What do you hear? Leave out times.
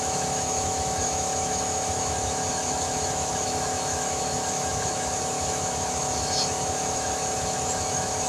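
Car tyre being filled through a lock-on air chuck and inflator hose, with an air compressor running: a constant hum with a hiss of air.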